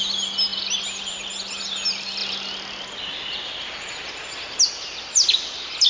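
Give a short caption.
Small birds singing: varied quick chirps and whistles.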